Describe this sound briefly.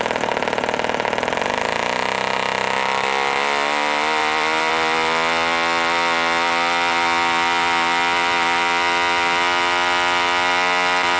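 1945 Rocket Victor .453 cu in (7.37 cc) two-stroke spark-ignition model engine swinging a 13x6 wooden propeller, catching at once when started and running steadily.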